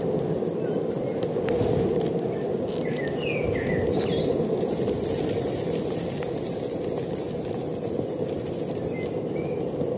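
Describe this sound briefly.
Longboard wheels rolling steadily along an asphalt lane, a continuous rumble, with a couple of sharp clicks late on.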